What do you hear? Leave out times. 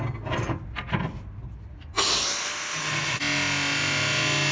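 Knocks and clatter of parts being handled on the workbench.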